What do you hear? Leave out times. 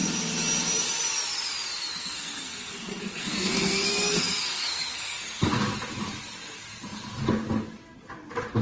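Electric drill boring into the joint of a wooden window sash, for dowels. It runs in several bursts.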